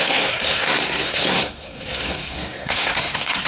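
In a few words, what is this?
dry leaves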